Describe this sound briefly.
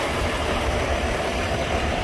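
Steady rumble of a running vehicle engine.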